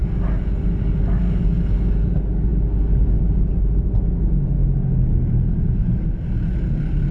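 Mitsubishi Delica L400 Space Gear 4x4 minibus driving slowly, heard from inside the cabin: a steady engine and road drone. A low hum in the engine note grows stronger for a moment past the middle.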